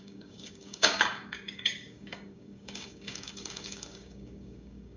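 Small handling noises while a cocktail is being made: a sharp knock about a second in, then a few short clattering, rustling sounds up to about four seconds in, over a faint steady hum.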